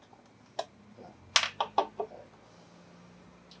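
A few sharp little metallic clicks and taps from a screwdriver and screws on a CB radio's steel cover: one click a little under a second in, then a quick run of four or five clicks about one and a half seconds in.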